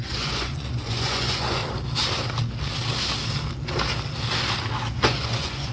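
Gloved hands squeezing and wringing a suds-soaked kitchen sponge in a sink of foamy cleaner water: wet squelching and crackling foam in repeated squeezes, with one sharp click about five seconds in, over a steady low hum.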